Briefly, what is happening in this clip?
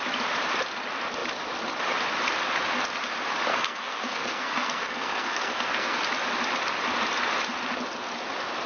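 Rain and hail falling in a steady, dense hiss. The sound changes abruptly a couple of times.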